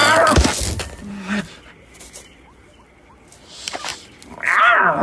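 A crackling electric zap over a creature's wavering yowl, then a second loud cry, falling in pitch, about five seconds in.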